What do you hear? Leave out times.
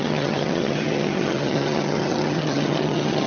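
Several 150 cc racing kart engines running hard, their pitch rising and falling as they accelerate and back off through the corners, with more than one engine heard at once.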